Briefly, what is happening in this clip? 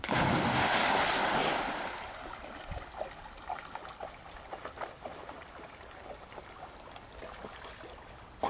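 A dog plunging into a lake.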